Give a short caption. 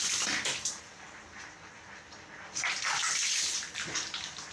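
Water poured from a plastic dipper over a wet cat, splashing and running onto a tiled floor, in two bursts.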